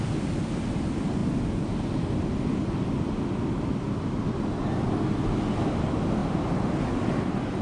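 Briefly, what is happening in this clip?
Ocean surf: a steady low rush.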